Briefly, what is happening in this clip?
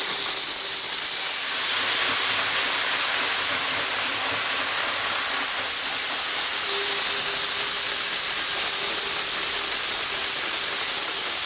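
KATO N gauge E4 series Shinkansen model train running on the layout's track: a steady high-pitched rolling hiss of the wheels on the rails, with a faint steady hum underneath.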